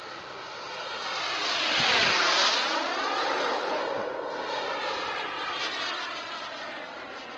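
Turbine engine of a Skymaster Hawk radio-controlled model jet flying past, a jet rush that swells to its loudest about two seconds in and then slowly fades.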